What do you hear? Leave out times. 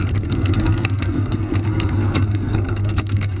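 Mountain bike being ridden over dirt and gravel trail, heard from a camera mounted on the bike: a steady noise of wind and knobbly tyres rolling, broken by frequent knocks and rattles as the bike goes over bumps.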